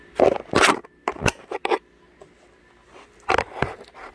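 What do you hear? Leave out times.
Handling noise as a portable basketball hoop's backboard and rim are shifted about on the carpet.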